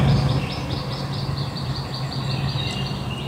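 A bird calling a rapid run of repeated high chirps, about five a second, for the first two seconds, then a fainter thin note, over a steady low hum.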